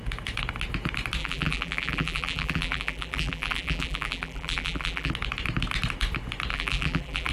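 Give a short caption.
Typing on an MW65 mechanical keyboard with Halu Halo switches lubed with Krytox 205g0, a polycarbonate plate, a PCB modded with anti-static PE foam and two layers of masking tape, and Akko low-profile ASA keycaps.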